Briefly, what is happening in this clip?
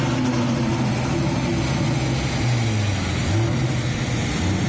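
Volkswagen Up's swapped-in 2.3-litre VR5 five-cylinder engine on a chassis dyno. After a short rev, it makes a long full-power pull.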